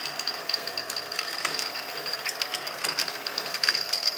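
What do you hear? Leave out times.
Twin-shaft shredder running with its cutters grinding and cracking a ceramic mug into shards: many sharp cracks and crunches over the machine's steady running.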